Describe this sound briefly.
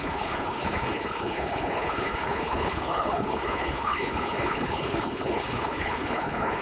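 Steady rumbling background noise with no distinct events.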